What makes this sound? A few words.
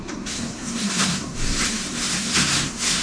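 artificial tree branches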